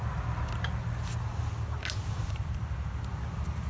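A single sharp click about halfway through from the brake lever's lock on an Alinker walking bike as the lever is worked, with a few fainter ticks before it. A steady low rumble runs underneath.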